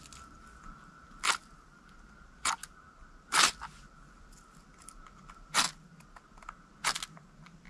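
Five short, sharp scrapes of a steel striker drawn along a magnesium fire-starter bar and fire steel, spaced a second or two apart, the third the loudest.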